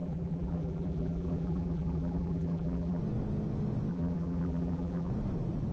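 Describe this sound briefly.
SEAT Leon engine heard from inside the cabin during a high-speed motorway run.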